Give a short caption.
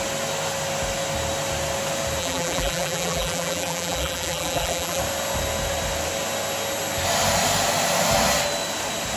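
Canister vacuum cleaner running with a steady sound.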